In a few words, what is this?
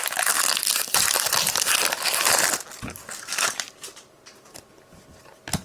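foil wrapper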